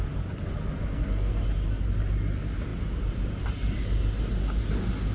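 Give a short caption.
Outdoor ambience on foot.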